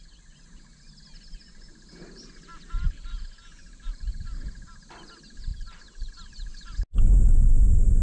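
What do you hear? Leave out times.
Many wild birds calling and chirping over a steady, high-pitched insect drone.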